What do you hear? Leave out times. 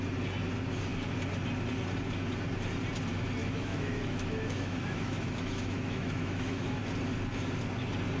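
Massey Ferguson 8280 Xtra tractor's six-cylinder diesel running steadily under load, heard from inside the cab while working a field.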